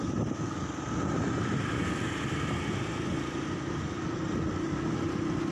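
Motorcycle engine running steadily while riding, heard from on the bike itself.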